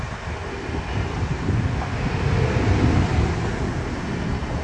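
Warsaw SKM electric commuter train passing close by, a steady rumble of wheels on the rails, with wind buffeting the microphone.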